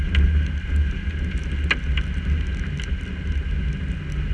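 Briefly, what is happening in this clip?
Car driving on wet streets heard through a hood-mounted camera: a steady, muffled low rumble of road and wind noise on the housing, with scattered sharp ticks of raindrops striking the camera.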